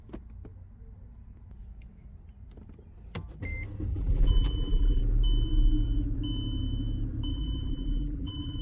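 Mercedes E-Class car is started with a click: its engine comes up and runs steadily with a low rumble and hum. A dashboard warning chime beeps about once a second over it.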